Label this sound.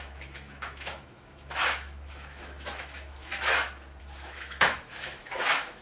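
scraping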